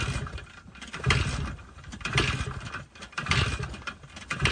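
IZh two-stroke motorcycle engine being kicked over about five times, roughly a second apart, turning without catching. It won't fire because water has got into the engine and wet the spark plug.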